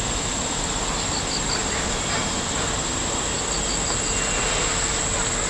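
Autumn insects calling: a steady high trill, with short chirps in groups of three or four about a second in and again about three and a half seconds in. Under them runs a faint low rumble from the slow-moving train cars rolling past.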